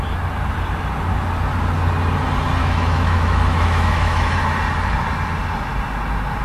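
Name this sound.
road traffic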